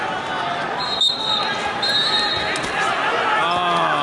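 Steady crowd murmur in a large arena, broken about a second in by one short, sharp blast of a referee's whistle starting the wrestling. Shouting rises near the end as the wrestlers tie up.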